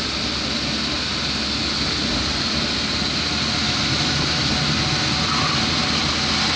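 Steady engine and road noise of a vehicle driving along, heard from inside its cabin: a low, even engine hum under tyre noise.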